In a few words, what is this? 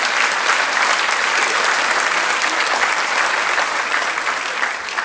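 applause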